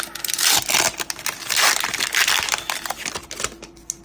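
Foil wrapper of a Pokémon Sun & Moon booster pack being torn open and crinkled by hand, in two loud crackling bursts about one and two seconds in, then fading to light rustling.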